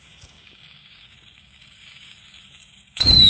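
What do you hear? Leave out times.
Whistling firecracker: a few sharp clicks.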